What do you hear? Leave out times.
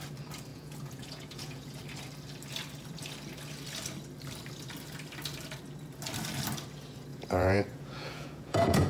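Boiling water poured from a saucepan over empty plastic bottles in a stainless steel sink.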